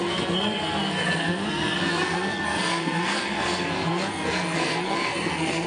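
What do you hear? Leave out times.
Drift car engine at high revs while the car spins donuts with its rear tyres screeching and smoking.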